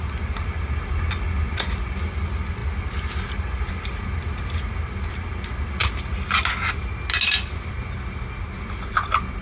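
Scattered plastic clicks and short scrapes from a small plastic dashboard camera being handled and its battery cover slid off, with the loudest snap of the cover about seven seconds in and two light clicks near the end.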